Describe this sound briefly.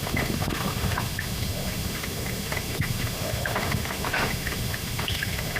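Four-cup drip coffee maker, switched on and heating, heard faintly: scattered irregular small crackles, ticks and drips.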